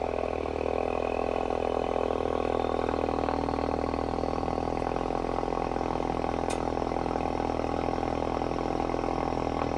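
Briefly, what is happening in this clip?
Car engine idling steadily, an even low hum that never revs.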